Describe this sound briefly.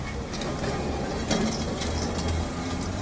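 Vintage tram car No. 39 rolling past on street rails, its wheels and running gear rumbling and clattering.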